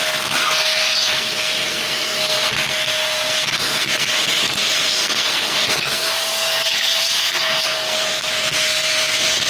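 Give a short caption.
Vacuum cleaner running with a steady whine, its nozzle sucking up crunchy foil confetti and plastic beads from a hardwood floor, giving continual crackling, rattling and clicks.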